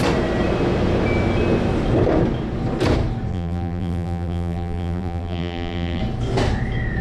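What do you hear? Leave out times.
A JR 223-series electric train standing at a station with a steady low hum and rumble.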